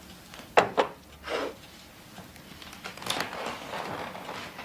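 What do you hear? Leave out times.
A vase of flowers set down on a wooden sideboard.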